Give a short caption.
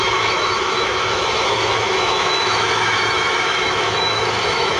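Boeing 747-400's four jet engines running at low taxi thrust: a loud, steady whine over a rumbling roar.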